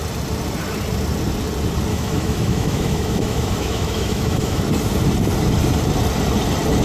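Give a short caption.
Passenger train carriage pulling away and picking up speed, heard through an open window: wheel-on-rail running noise growing steadily louder.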